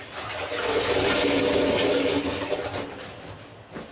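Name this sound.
water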